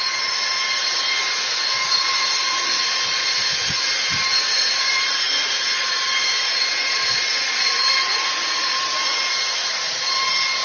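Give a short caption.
Small battery-powered handheld electrostatic sprayer running while misting disinfectant: a steady high-pitched whine over an even hiss.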